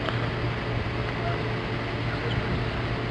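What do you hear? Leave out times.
A steady low mechanical hum under a broad hiss.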